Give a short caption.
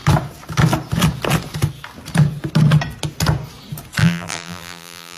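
Packed dirt and manure being scraped and picked out of a horse's hoof sole.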